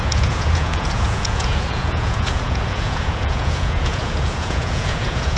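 Steady outdoor background noise: a low rumble with a fainter hiss above it and a few faint ticks.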